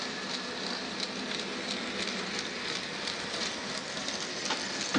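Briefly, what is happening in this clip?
Graham Farish N gauge Class 20 model locomotive running on the track while hauling tank wagons.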